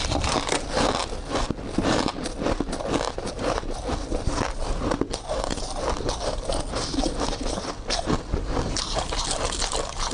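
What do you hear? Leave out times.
Close-miked biting and chewing of refrozen freezer frost chunks: a dense, continuous run of crisp crunches and crackles.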